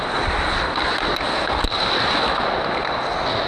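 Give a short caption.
Ice hockey play heard from a skating player: skate blades scraping the ice with rushing air, and hockey sticks clacking against the puck and ice several times.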